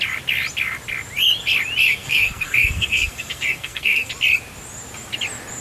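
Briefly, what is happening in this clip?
Wild songbirds calling.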